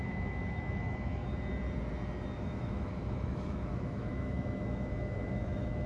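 Steady hum and rumble of a store's ventilation, with a thin, steady high tone running through it.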